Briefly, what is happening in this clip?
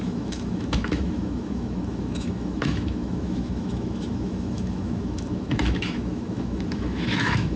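Broccoli being trimmed by hand with a knife.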